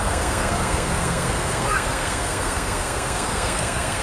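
Steady low rumble of a twin-engine jet airliner rolling down the runway at a distance, with a couple of faint bird chirps.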